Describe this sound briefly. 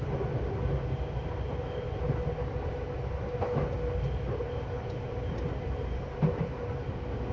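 Seibu 10000 series electric train running, heard from inside the car near the line breaker.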